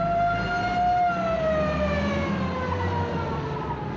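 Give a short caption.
Fire engine siren wailing.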